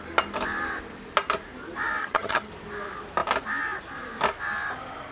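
Crows cawing over and over in short calls. Sharp knocks come about once a second from a long wooden pestle being pounded.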